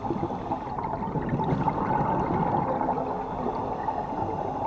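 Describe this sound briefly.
Water recorded underwater: a steady, busy, muffled rush and gurgle.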